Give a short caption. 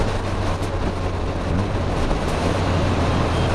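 Benelli TNT 300's parallel-twin engine under way at road speed, with wind rushing over the microphone.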